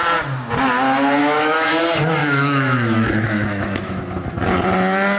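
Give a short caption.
Historic rally cars driven flat out one after another, engines revving hard, the pitch climbing and dropping with each gear change and lift-off.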